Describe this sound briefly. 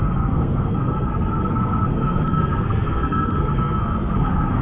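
Experimental dark-ambient noise drone.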